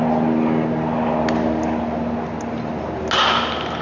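Metal baseball bat hitting a pitched ball a little over three seconds in: one sharp crack with a short ringing ping, over a steady mechanical hum.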